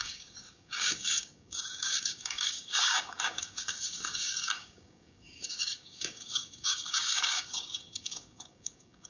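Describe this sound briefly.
Kraft paper being folded and creased by hand: irregular bouts of crisp rustling and crinkling, with sharp snaps as folds are pressed flat.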